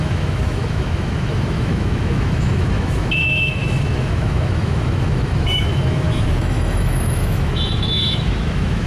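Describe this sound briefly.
Street traffic heard from the open top deck of a moving double-decker bus: a steady low rumble of engines and road noise.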